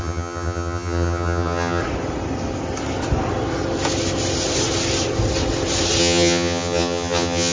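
Damp tissue rubbing and wiping around the inside of an excavator's air filter housing, in irregular strokes that start about three and a half seconds in, cleaning out dust. A steady low hum runs underneath.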